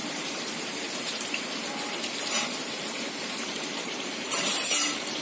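Steady hiss of stovetop cooking on a gas stove, with two short louder rushes of hiss about two and a half and four and a half seconds in.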